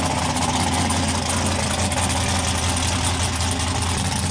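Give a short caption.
Fox-body Mustang drag car's engine running steadily at low speed as the car rolls.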